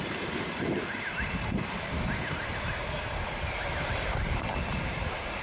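Wind buffeting the microphone over the running of a Latvian ER2 electric multiple unit, with a steady high whine.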